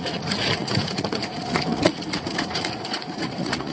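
Small fishing boat's engine or pot hauler running steadily while the rope to the next lobster pot is hauled in over the side, with many irregular clicks and knocks.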